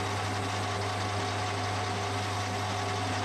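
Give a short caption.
Metal lathe running steadily with a large faceplate and fixture spinning.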